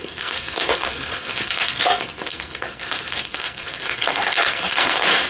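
Thin clear plastic packaging crinkling and crackling as hands pull it open, in irregular bursts, with the loudest crackle just before the end.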